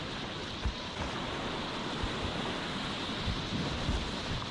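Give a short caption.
Whitewater rapid rushing in a steady loud wash of water.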